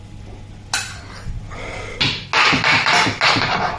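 Metal spoon scraping and knocking against a steel frying pan, gathering up leftover sauce: a sharp click about a second in, then four loud scrapes in quick succession near the end.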